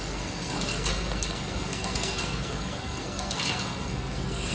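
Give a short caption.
Hands-on work on a road bike's drivetrain in a repair stand: a few scattered sharp clicks and light metallic knocks over a steady low hum.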